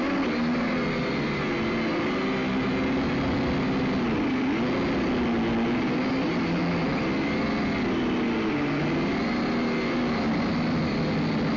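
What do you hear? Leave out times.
Small drone's electric motors and propellers whining loudly and continuously, heard close up from its own onboard camera, the pitch rising and falling over and over as the rotor speeds change in flight.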